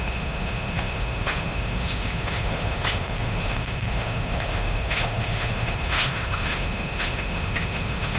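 Crickets trilling steadily at a high pitch, faint, with scattered soft clicks and a slightly louder tick near the end.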